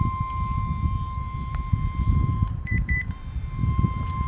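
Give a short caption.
Radio activation tones for an outdoor warning siren.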